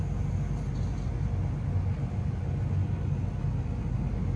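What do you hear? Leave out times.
Outdoor air-conditioning condensing unit running with a steady low hum from its compressor and condenser fan while it is being charged with R-410A refrigerant.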